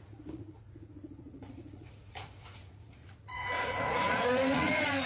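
Vacuum cleaner switched on about three and a half seconds in, its motor whine climbing in pitch and then starting to fall away near the end. Before it there are light clicks and knocks of things being handled.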